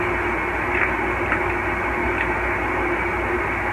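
Steady background hiss and low hum with a few faint, brief clicks.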